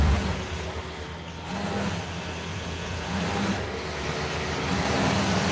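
Loud, steady electric motor hum from garment-workshop machinery, cutting off abruptly about half a second in; quieter machine noise with brief faint hums carries on after it.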